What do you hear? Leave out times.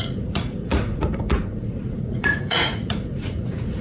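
Clicks, knocks and plastic clatter from handling a food processor's plastic bowl and lid as the lid is fitted. A few light knocks come first.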